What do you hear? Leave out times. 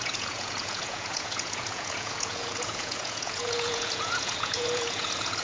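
Steady trickle of running water.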